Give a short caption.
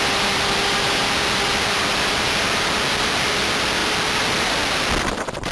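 Electric motor and propeller of an RC high-wing model plane, heard from on board. It runs at a steady high whine under loud wind rush.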